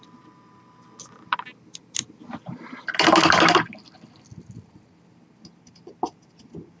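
Scattered light clicks and taps of painting tools being handled on a hobby desk, with one louder scratchy rustle lasting about half a second, three seconds in.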